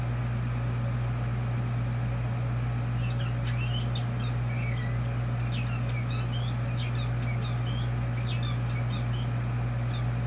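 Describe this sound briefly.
Pet parrot chattering to itself: a run of soft clicks, short chirps and warbles.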